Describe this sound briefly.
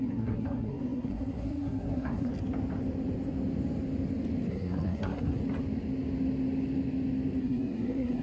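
Hyundai excavator's diesel engine running steadily under digging load.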